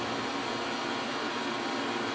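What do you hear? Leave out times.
Metal lathe running steadily during single-point threading: a continuous motor and gear hum with several steady tones.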